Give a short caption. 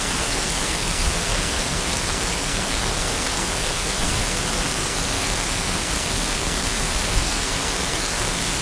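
Steady hiss of recording noise, strongest in the high end, with a few small clicks scattered through it.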